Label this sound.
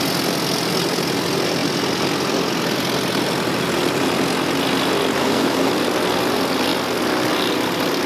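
aircraft engine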